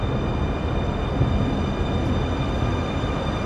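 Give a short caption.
Shanghai Metro Line 16 train running between stations, heard from inside the carriage.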